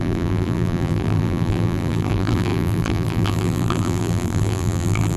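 Tomato masala sputtering and crackling as it fries in a kadai, with irregular sharp pops over a steady low hum.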